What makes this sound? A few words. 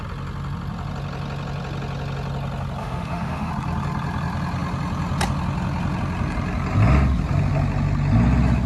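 diesel engine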